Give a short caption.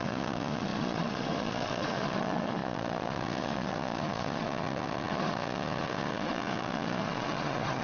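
Jenz truck-mounted wood chipper with 34 cutter blades running under load, chipping logs fed in by a crane grapple. It is a loud, steady machine noise throughout.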